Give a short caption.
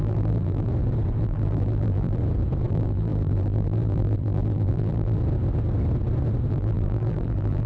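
Steady, loud low rumbling noise with no distinct calls or knocks.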